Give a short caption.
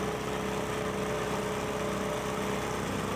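Vibratory plate compactor running steadily as it is worked over gravel, with a wheeled excavator's diesel engine running alongside.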